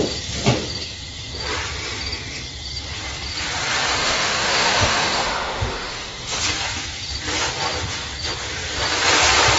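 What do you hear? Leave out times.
A sponge squeezed and kneaded by hand in a bowl of thick Ajax liquid-cleaner suds: wet squelching with a fizzing crackle of foam, swelling louder with the harder squeezes.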